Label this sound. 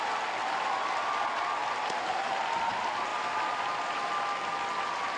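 crowd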